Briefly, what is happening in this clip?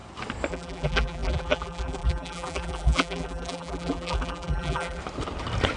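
Hand-pump flit sprayer being fitted into a plastic bottle: scattered clicks and knocks of the brass and plastic fittings.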